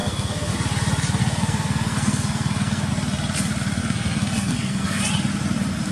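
Small motorcycle engine idling steadily with an even low pulsing. A few short high squeaks from a baby macaque come near the end.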